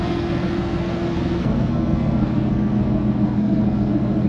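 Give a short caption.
Steady low drone of a car ferry's engines heard from on board, made up of several level hum tones.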